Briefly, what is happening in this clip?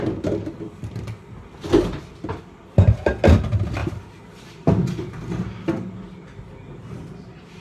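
Kitchen handling sounds: a string of irregular knocks and clunks from cupboards and dishes being moved and set down.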